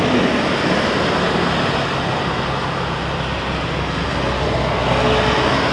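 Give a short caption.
Road traffic passing on a wet road.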